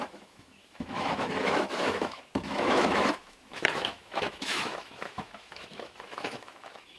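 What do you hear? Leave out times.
Hand tools working wet mortar in a plastic tub.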